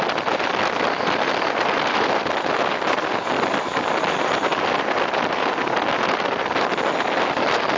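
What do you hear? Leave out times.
Regional passenger train running at speed, heard from an open carriage window: a loud, steady rush of wind over the microphone and train noise, with faint short clicks throughout.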